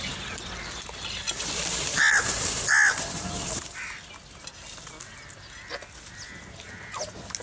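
House crows cawing: two loud caws in quick succession about two and two and a half seconds in, followed by faint scattered clicks.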